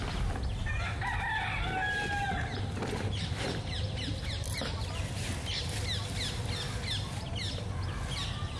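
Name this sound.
rooster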